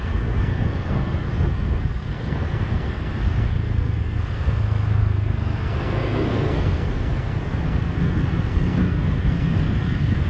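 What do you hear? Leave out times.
Wind buffeting the microphone over the steady low rumble of a vehicle driving along a street, with a couple of louder swells as other vehicles pass.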